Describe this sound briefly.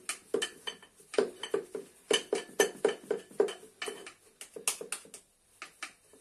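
A spoon knocking and tapping against a bowl in quick runs while fufu is molded into a portion, with short pauses between the runs.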